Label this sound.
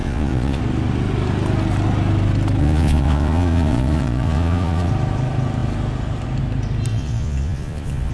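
engine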